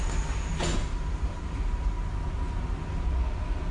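Dubai Metro train running on elevated track, heard from inside the cab: a steady low rumble of the moving train, with one short knock about a second in and a faint steady whine after it.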